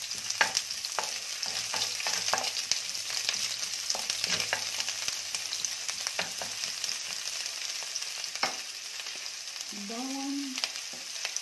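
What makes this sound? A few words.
frying onions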